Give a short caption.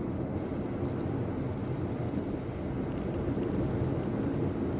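Steady road and engine noise inside a car's cabin while it drives along a highway, with a faint steady high whine.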